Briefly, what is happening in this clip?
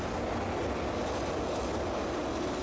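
Jet airliner noise from an Airbus A320 landing on a wet runway.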